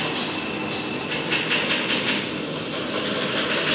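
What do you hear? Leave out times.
Red-hot forged steel knife held in tongs and submerged in a bucket of quench oil, sizzling and crackling steadily as it quenches.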